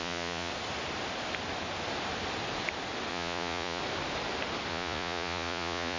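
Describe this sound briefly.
Waterfall pouring into a rock pool.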